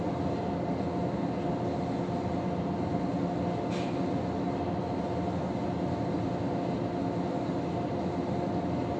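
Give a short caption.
Steady hum of a stationary electric train heard from inside its cab, with several constant tones from its onboard equipment.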